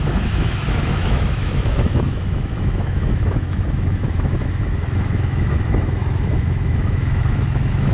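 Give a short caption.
A Bristol 250 Classic motorcycle's 250cc engine running steadily while cruising, with road noise around it.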